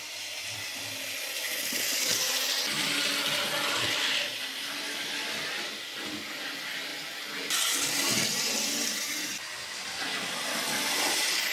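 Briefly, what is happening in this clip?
Model railway trains and a model tram running on the layout's track.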